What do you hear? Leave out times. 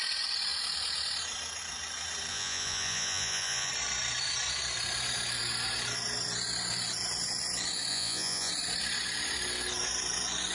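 Radio-controlled scale Massey Ferguson 185 tractor running with its front blade down.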